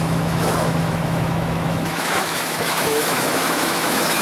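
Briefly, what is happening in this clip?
Trash being bagged: black plastic garbage bags rustling and crinkling, with debris tipped and crushed into them in irregular clattering bursts.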